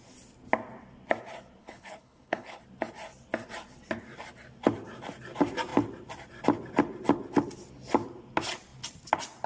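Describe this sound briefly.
Kitchen knife dicing tomatoes on a cutting board.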